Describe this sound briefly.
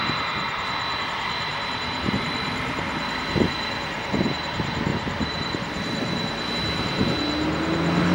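Boeing 767 jet engines running, with a steady high whine over a broad rush.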